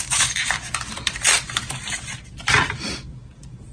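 A new mascara's packaging being torn open and handled: short tearing and rustling noises, with one sharp click a little under three seconds in.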